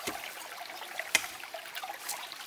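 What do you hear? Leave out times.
Water trickling, with many scattered clicks and knocks.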